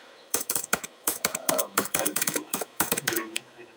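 Typing on a MacBook laptop keyboard: a quick, uneven run of key clicks that stops shortly before the end.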